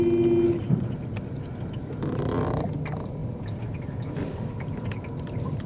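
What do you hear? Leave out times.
Thin engine cleaner pouring from a plastic jug through a funnel into an engine's oil filler: a steady trickle with small glugs and drips.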